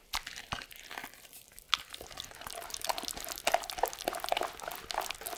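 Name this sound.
stirring batter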